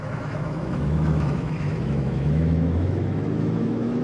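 A vehicle engine running with a low, steady rumble and hum.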